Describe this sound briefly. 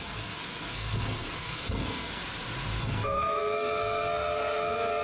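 W class steam locomotive.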